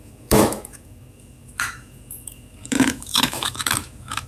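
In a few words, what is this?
freezer frost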